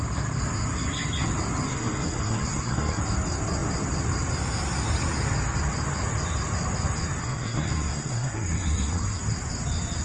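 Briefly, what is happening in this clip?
Evening insect chorus: a steady high-pitched trill with a fast, even pulsing just below it, joined now and then by shorter chirps, over a low rumble.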